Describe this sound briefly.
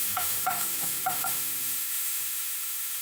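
Onions, grated carrot and tomato frying in a nonstick pan, stirred with a wooden spatula, over a steady sizzle.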